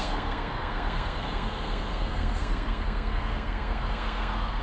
Olof-Palme-Damm, Kiel, Deutschland - Traffic and road works
Traffic on and below a bridge, one lane below the bridge is closed because of road works, trucks delivering asphalt waiting for discharging.
Binaural recording, Zoom F4 recorder, Soundman OKM II Klassik microphone
Kiel, Germany, 4 September 2017, ~19:00